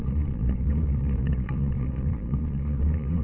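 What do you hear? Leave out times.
Steady low rumble of a mountain bike being ridden along a dirt trail, with wind on the microphone and tyre noise, and a few faint clicks.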